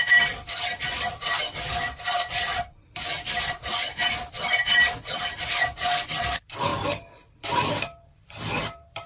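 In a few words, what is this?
file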